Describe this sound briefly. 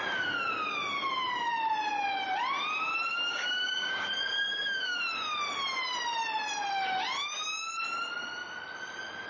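Emergency vehicle siren wailing.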